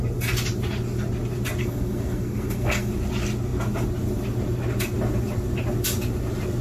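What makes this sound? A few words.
hum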